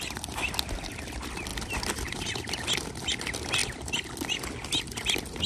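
A flock of young mulard and Agidel ducks peeping, many short high calls overlapping throughout.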